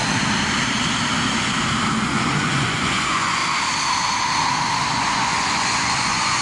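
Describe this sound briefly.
Dassault Mirage 2000 fighter's SNECMA M53 jet engine running at low taxi power: a steady high-pitched whine over a rushing hiss.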